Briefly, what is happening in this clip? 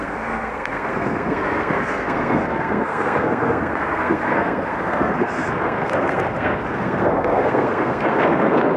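Wind buffeting the microphone of a moving onboard camera, a rough steady rush with street traffic underneath.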